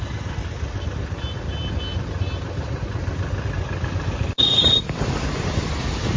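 Royal Enfield Classic single-cylinder motorcycle engine running on the move in traffic. About one and a half seconds in, a vehicle horn toots in a quick series of short beeps. The sound drops out for an instant about four and a half seconds in, and a brief high beep follows.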